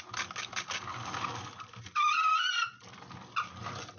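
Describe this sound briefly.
Glass marbles rolling and clattering down a wooden marble run, with dense rattling and clicking that comes in four long runs separated by short pauses.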